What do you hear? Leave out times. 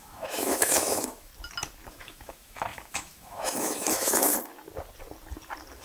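Close-miked eating of spaghetti in cream sauce.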